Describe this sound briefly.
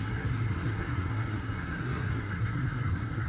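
Motorcycle engine running steadily at cruising speed, heard from the rider's seat with road and wind noise.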